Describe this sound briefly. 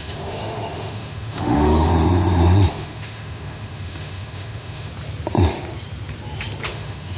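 Steady high-pitched insect whine from the riverbank vegetation.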